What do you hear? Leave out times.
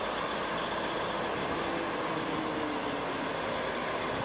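Heavy vehicle engines running, with street traffic noise and many sharp clicks, slowly getting quieter.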